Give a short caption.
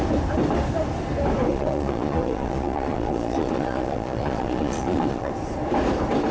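A Yoro Railway local electric train running, heard from inside the passenger car: a steady rumble with a constant hum, and sharp irregular clicks as the wheels cross rail joints.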